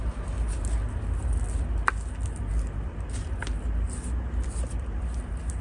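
Steady low rumble under soft rustling and small crackles as muddy carrots and their leafy tops are handled and rubbed clean, with two brief faint chirps about one and a half and three and a half seconds in.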